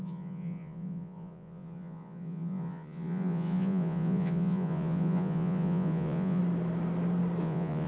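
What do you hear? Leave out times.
A Jeep driving slowly over a rough dirt track.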